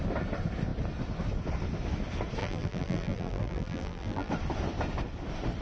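Pakistan Railways train running along the track, heard from on board: a steady rumble with the wheels clicking over rail joints every so often.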